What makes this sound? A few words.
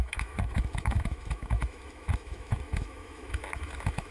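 wind noise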